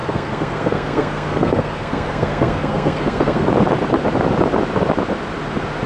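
Wind buffeting the microphone in uneven gusts, over a steady low hum from the moving ship.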